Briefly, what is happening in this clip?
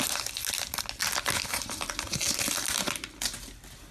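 Wrapper of a Topps Gypsy Queen baseball card pack crinkling as it is torn open and peeled back.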